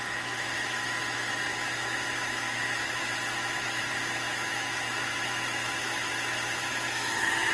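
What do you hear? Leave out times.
Small handheld hair dryer running on its low setting.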